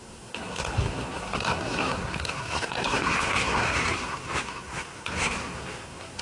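Splashing and sloshing in shallow creek water with many sharp clicks and knocks, starting about half a second in and thinning out near the end, as someone works the water to catch minnows.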